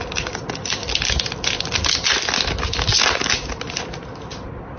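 Foil Pokémon booster pack wrapper crinkling and crackling as it is handled and torn open, loudest about two and three seconds in, then dying away.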